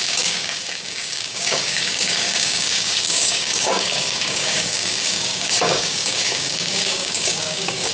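Chopped vegetables sizzling as they fry in oil in a metal wok, stirred with a metal spatula that scrapes and clinks against the pan several times over the steady hiss. One strike near the end rings briefly.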